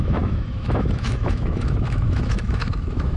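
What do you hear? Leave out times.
Wind rumbling over the microphone while riding an electric mountain bike, with frequent clicks and rattles from the bike jolting over rough ground.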